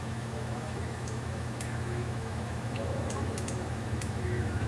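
Computer mouse clicks, about seven sharp irregular clicks, several close together a little past halfway, over a faint steady low hum.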